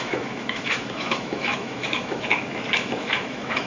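A person chewing a mouthful of soft, chewy gnocchi close to the microphone: quiet, irregular small wet mouth clicks, a few each second.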